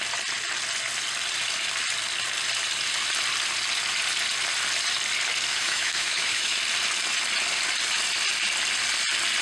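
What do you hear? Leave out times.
Whole koi fish sizzling steadily as they shallow-fry in mustard oil in a pan. A wooden spatula now and then moves and turns the fish.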